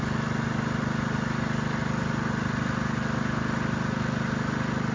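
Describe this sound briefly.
Ride-on lawn mower engine running steadily at a constant note, with no change as the cutting-deck engagement knob is pulled: no sign of the deck's blades engaging, the deck engagement problem the machine has.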